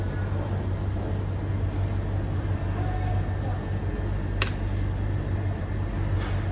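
Steady low machine hum with one sharp click about four and a half seconds in.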